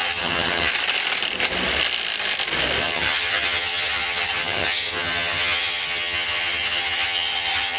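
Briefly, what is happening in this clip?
A working scale-model wood chipper running and chipping branches: a steady, loud mechanical grinding and rattling.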